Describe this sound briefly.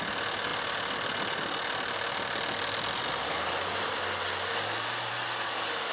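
Heuliez GX417 natural-gas city bus engine running just after a hard start.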